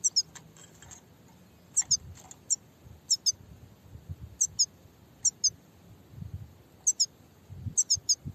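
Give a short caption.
Grey-headed goldfinch calling.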